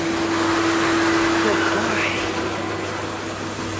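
K9000 dog-wash machine's hose dryer blowing: a steady rush of air with a constant hum underneath.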